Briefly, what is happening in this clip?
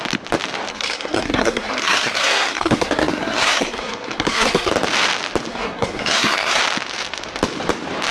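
Aerial fireworks going off in a rapid, unbroken string of bangs and crackles, densely overlapping throughout.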